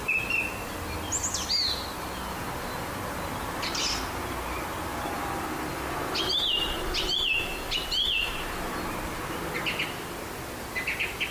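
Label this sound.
birds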